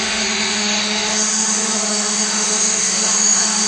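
DJI Mavic Pro quadcopter hovering in place, its propellers and motors giving a steady, even hum.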